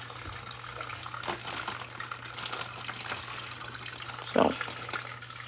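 An aquarium filter runs in the tub with a steady trickle of water and a low, even hum. Over it come a few light crinkles and snips as scissors cut open a plastic fish bag.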